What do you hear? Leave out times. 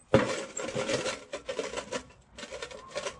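Metal charcoal chimney starter full of fully lit briquettes being lifted and jostled: a string of irregular metallic clanks and rattles, the coals clinking against the steel can, some clanks leaving a short ringing tone.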